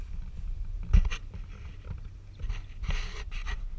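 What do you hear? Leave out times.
A low, steady rumble with a few sharp knocks on and around the aluminium boat.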